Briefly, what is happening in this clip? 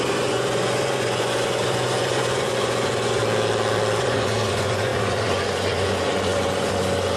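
Turbocharged six-cylinder diesel of a John Deere 4440 farm tractor running flat out under heavy load as it drags a pulling sled.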